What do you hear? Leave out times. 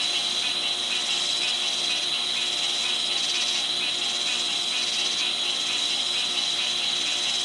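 Night insect chorus: a steady high-pitched trill that never stops.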